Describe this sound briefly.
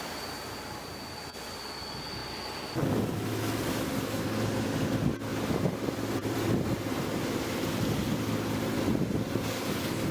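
Wind buffeting the microphone over the sound of sea water.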